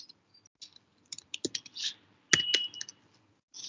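Typing on a computer keyboard: a scattering of separate key clicks, the loudest of them about two and a half seconds in.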